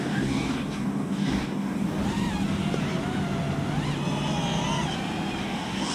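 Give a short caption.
iMpulse RC Apex FPV quadcopter's brushless motors and propellers whining, the pitch sweeping up and down as the throttle is pushed and eased through turns.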